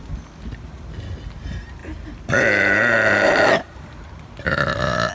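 A young woman burping loudly. The tail of one burp fades out at the start, a long, loud burp follows about two and a half seconds in and lasts over a second, and a shorter burp comes about four and a half seconds in.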